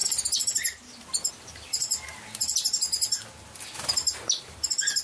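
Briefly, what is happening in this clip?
Scarlet-chested parrots calling: many short, high chirps, often in quick runs of repeated notes, mixed with wing flutters.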